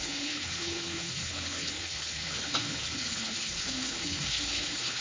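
Flour-coated chicken pieces deep-frying in hot oil, a steady sizzle with one light click a little under three seconds in.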